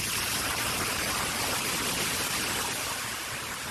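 A car driving through standing water on a flooded street, its tyres swishing through the water; loudest in the first second or so, then fading as it moves away.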